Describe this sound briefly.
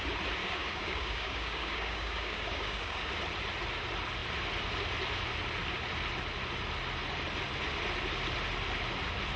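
Fast-flowing brook rushing over a stony bed.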